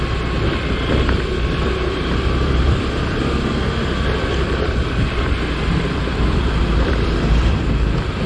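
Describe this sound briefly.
Motor-scooter ride through city traffic: a steady low rumble of wind buffeting the microphone over engine and road noise.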